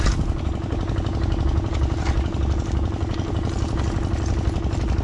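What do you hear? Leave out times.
A small engine running steadily, with a fast low thumping and a steady hum.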